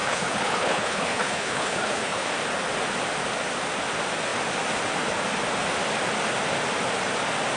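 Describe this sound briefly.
Swollen floodwater rushing and churning through whitewater rapids, a steady loud rushing noise that stays even throughout.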